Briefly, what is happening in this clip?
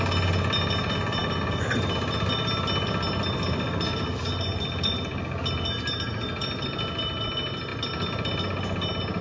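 Motorcycle engine idling steadily, with a light metallic rattle over the running.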